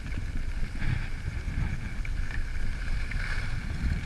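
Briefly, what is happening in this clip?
Skis swishing and scraping over groomed snow during a descent.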